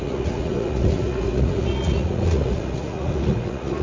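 Upper-deck cabin of a moving battery-electric double-decker bus (Volvo BZL Electric with MCV body): steady low road rumble with a thin constant whine and a few faint rattles and clicks.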